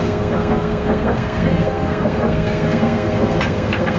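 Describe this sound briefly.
Fishing boat's engine and on-board machinery running steadily, a constant low drone with a few short clicks and knocks on top.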